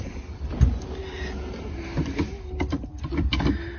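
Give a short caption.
Handling noise: scattered light clicks and knocks, a few of them sharper taps, as small hand tools and the ignition key are picked up and moved around the opened steering column.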